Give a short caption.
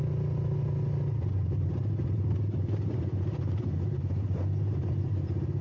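ATV engine running under way, a steady drone that rises and falls slightly in pitch.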